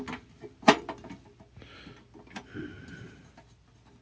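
Sheet-metal drive sled clicking and tapping against the drive bracket of a Fractal Define 7 XL case as it is hooked in and pushed over, with one sharp click about a second in.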